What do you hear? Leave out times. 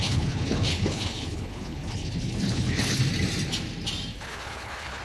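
ST44 diesel locomotive (Soviet-built M62) with its two-stroke V12 engine running, growing steadily louder as it approaches and passes close by. Its train of empty flat wagons follows, rolling past with a rapid clatter of wheels over the rail joints.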